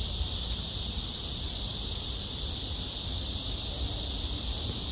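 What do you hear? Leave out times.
A steady, high-pitched insect chorus that buzzes on without a break, with a low rumble underneath.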